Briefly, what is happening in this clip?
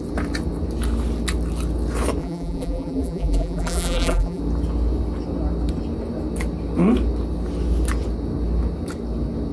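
A person chewing a mouthful of rice and canned tuna with wet mouth clicks and smacking throughout.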